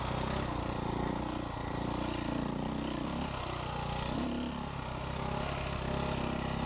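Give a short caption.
Dirt bike engine running under way, heard up close from the bike, its pitch wavering as the throttle goes on and off over the rough track.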